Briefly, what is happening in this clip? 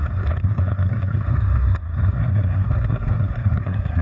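A racing kart's Honda GX160 single-cylinder four-stroke engine running hard and loud, heard close from on board the kart.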